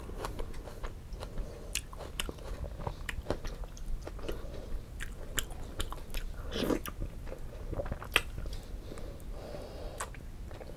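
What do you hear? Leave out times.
A person chewing and biting meat off the bone, eating curry and rice by hand, close to the microphone. Many short, sharp, irregular mouth clicks, with a few louder ones in the last part.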